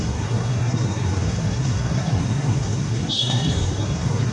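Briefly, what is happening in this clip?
A loud, steady low rumble, of the kind that road traffic or a running engine makes.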